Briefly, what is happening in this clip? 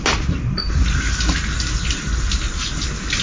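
Water running and splashing, with a few light clicks and knocks and a couple of brief high chirps.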